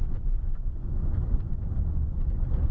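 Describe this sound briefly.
Car driving down a gravel road, heard from inside the cabin: a steady low rumble from the tyres on gravel and the car itself, with occasional short knocks.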